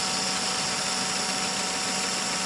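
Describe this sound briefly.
Engine running steadily at constant speed.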